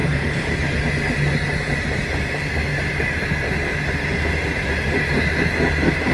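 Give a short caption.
The Ghan passenger train's carriages rolling past on the rails: a steady rolling noise of wheels on track with a low rumble and a faint high ring.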